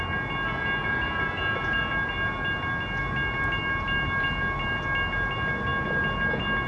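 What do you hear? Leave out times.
Railroad crossing bell ringing continuously with a steady rhythmic clang, over a low rumble. The crossing stays activated for a light rail train that is turning around rather than crossing.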